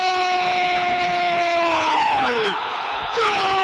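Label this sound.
commentator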